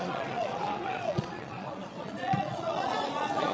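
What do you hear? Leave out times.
Footballers and coaches shouting and calling to one another on the pitch, carrying across a stadium with no crowd noise, with a few sharp thuds in between.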